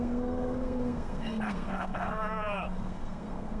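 Jaguar F-Type's V6 engine heard from inside the cabin, holding a steady note, then dropping to a lower steady note about one and a half seconds in, over tyre noise on a wet road. A man laughs over it.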